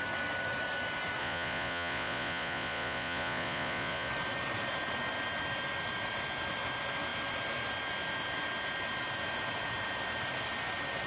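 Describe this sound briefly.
Jet engines of jet-powered drag cars running on the starting line: a loud, steady rush with several high whines that slowly creep upward in pitch.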